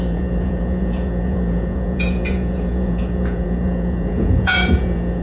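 A fork clinking against a plate a few times as food is taken up, the loudest clink about four and a half seconds in, over a faint steady hum.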